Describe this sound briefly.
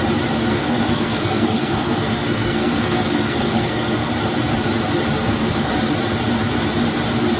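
Self-emptying dock of a Proscenic M8 Pro robot vacuum running its suction motor, a loud steady whir as it pulls the dirt out of the docked robot's bin into the dock's dust bag.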